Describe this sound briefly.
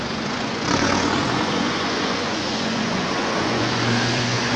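Steady traffic noise from passing vehicles.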